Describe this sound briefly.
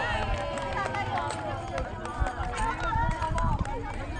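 Several people talking and calling out at once, a low steady chatter of voices quieter than the announcer, with a few scattered sharp clicks.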